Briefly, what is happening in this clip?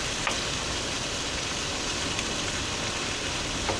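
Ground meat sizzling steadily in a skillet on a wood stove, with a handful of sharp clicks scattered through it.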